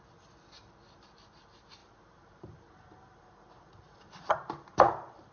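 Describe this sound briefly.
Large kitchen knife chopping a raw vegetable into chunks, the blade knocking sharply on the cutting surface.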